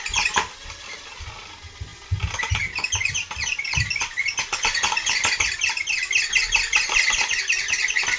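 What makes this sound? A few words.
electric motor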